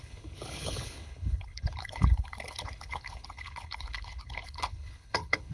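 Liquid being poured and sloshed in a cup, with scattered light clicks and a few short ringing clinks near the end, typical of camp coffee being made.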